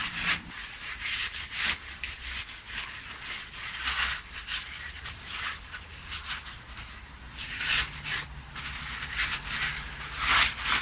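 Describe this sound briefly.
Paper towel rubbing and wiping greasy inner CV joint parts clean, in irregular scratchy strokes.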